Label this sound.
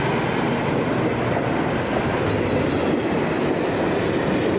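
diesel freight train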